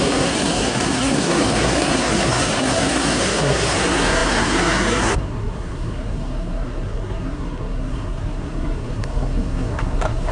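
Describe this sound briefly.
A loader's engine runs loud and steady as its forks handle granite slabs.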